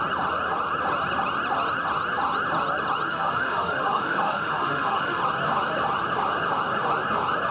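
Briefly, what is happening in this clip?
Emergency vehicle siren in a fast yelp.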